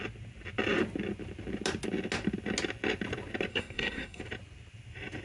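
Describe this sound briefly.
1940 RCA tube radio's speaker hissing with static while being tuned by hand across the band, with sharp crackles and clicks scattered through it.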